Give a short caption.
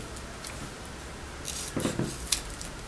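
Scissors snipping through a folded bundle of plastic gift ribbon.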